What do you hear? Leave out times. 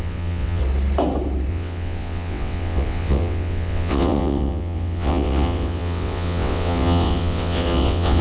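Heavy diesel earthmoving machinery running under load.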